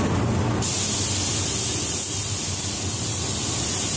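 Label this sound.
spray gun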